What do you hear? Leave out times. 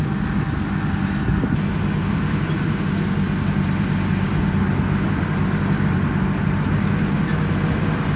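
Rice combine harvester's engine running steadily under load while cutting rice, growing slightly louder over the stretch.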